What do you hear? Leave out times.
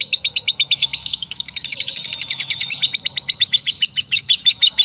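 Male Fischer's lovebird 'ngekek': a long run of rapid, high, sharp chirps with very short gaps between them.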